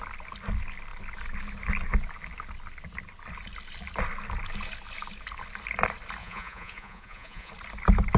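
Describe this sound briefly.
Kayak on choppy water: a continuous wash of paddle and wave splashes, with several heavier low thumps of water against the boat.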